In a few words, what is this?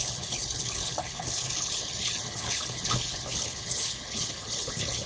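kitchen faucet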